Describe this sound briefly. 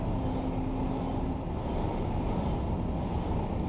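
Audi R8's 5.2-litre V10 heard from inside the cabin, accelerating hard from low speed in manual mode.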